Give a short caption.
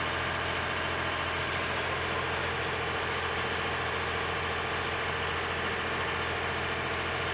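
Small wooden passenger boat's engine running steadily under way, a constant low drone with a few steady humming tones.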